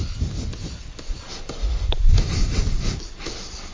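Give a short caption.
A stylus writing on a tablet screen.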